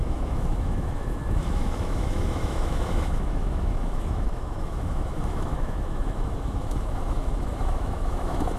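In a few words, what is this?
motorcycle engine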